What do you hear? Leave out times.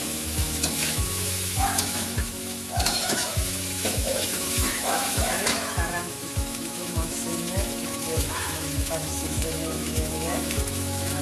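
Fried rice sizzling in a wok while a metal spatula stirs and tosses it, with frequent clicks and scrapes of the spatula on the pan.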